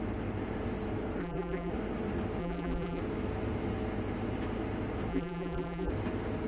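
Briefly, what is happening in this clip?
Combine harvester running steadily while harvesting wheat, heard from the operator's seat: an even machine drone with a steady held tone over it.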